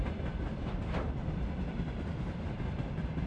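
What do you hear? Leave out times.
Freight train of open gondola wagons rolling past close by: a steady rumble of wheels with clickety-clack over the rail joints, and thin squeals coming and going.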